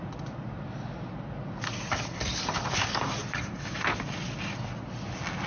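Paper instruction booklet being handled and a page turned: a rustle and crinkle of paper starting about one and a half seconds in, with a few sharp clicks and one sharper snap in the middle, then a softer rustle near the end.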